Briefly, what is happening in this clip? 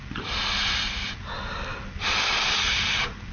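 A person breathing hard through the nose while chewing.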